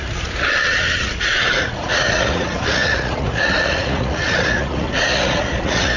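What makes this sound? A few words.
breathing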